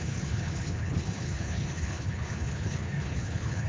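A steady low mechanical drone, the kind a spray booth's exhaust fan makes, under the faint hiss of an airbrush spraying 2K clear coat onto a model car body.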